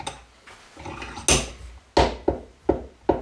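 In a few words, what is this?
bench vise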